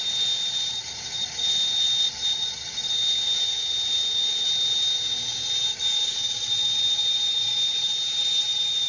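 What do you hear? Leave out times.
Asco self-lighting air-acetylene torch burning on acetylene alone, a steady loud flame hiss with a high whistle held over it, as it heats a 5/8-inch copper elbow for brazing.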